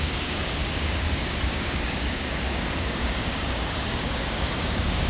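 Steady rushing of water cascading down the stepped walls of a large terraced fountain, with a low rumble underneath.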